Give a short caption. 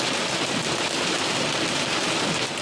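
Heavy rain and hail pelting a car's windshield and roof, heard from inside the cabin: a dense, steady hiss shot through with many sharp ticks of hailstones striking.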